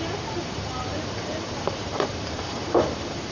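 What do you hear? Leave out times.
A few faint metallic clicks from the small steel parts of a Mauser C96 Broomhandle pistol being worked apart by hand as the recoil spring abutment comes out.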